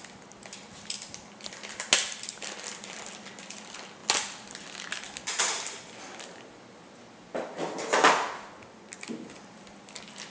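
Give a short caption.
Clear plastic bag crinkling and rustling in short irregular bursts as it is handled and opened, with small plastic parts rattling inside.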